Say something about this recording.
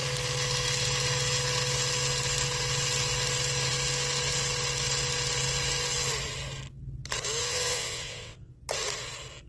Sound effects > Objects / House appliances
TOYMech-Samsung Galaxy Smartphone, MCU Impact Drill Nicholas Judy TDC
A toy impact drill.
drill, toy, impact